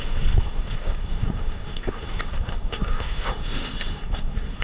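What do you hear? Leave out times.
Close-miked eating sounds: biting, chewing and repeated crunches of food in the mouth.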